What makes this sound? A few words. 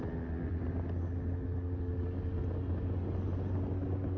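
car exhaust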